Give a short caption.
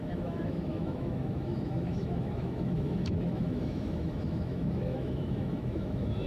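Busy street ambience: a steady low rumble of traffic and idling three-wheeler auto-rickshaws, with crowd voices around.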